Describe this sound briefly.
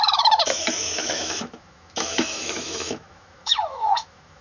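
Code & Go Robot Mouse toy driving across its tile grid.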